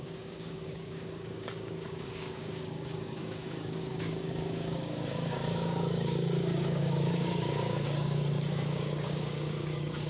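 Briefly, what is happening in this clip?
A motor vehicle's engine passing by.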